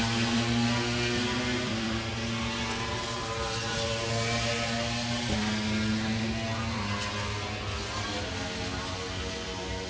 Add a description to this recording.
british motorcycle grand prix 2019 ... moto grand prix fp1 contd ... some commentary ... lavalier mics clipped to bag ... background noise ... the disco goes on ...